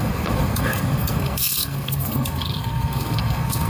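Close-up eating sounds: wet chewing, lip smacks and mouth clicks from people eating rice and grilled chicken by hand, with one brief crisp noise about one and a half seconds in. A steady low rumble of road traffic runs underneath.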